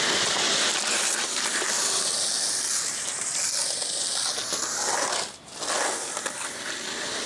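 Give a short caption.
Skateboard wheels rolling over concrete: a loud, continuous rough rolling noise with a few sharp clacks of the board.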